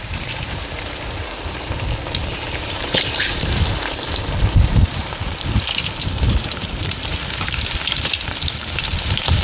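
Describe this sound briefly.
Shallow oil sizzling and crackling as beer-battered horseneck clam pieces fry.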